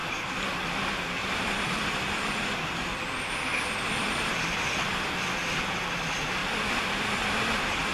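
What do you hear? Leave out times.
Jet ski engine running at a steady cruise, with water rushing past.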